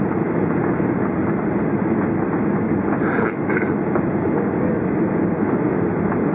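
Steady cabin roar of a Boeing 737 airliner on final approach with flaps extended, engine and airflow noise heard from a window seat inside the cabin. A brief scraping noise a little before halfway through.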